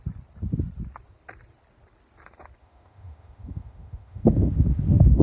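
Wind gusting on the microphone, a low rumble in bursts at first, nearly quiet for a moment, then louder from about four seconds in.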